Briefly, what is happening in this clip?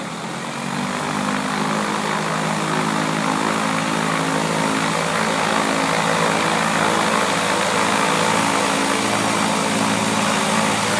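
VPM M16 gyroplane's engine and pusher propeller idling.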